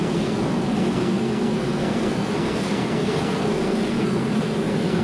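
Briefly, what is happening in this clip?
Sprintcars' V8 engines racing flat out on a dirt oval, a loud continuous engine sound with a pitch that keeps wavering up and down as the cars lift and accelerate through the turns.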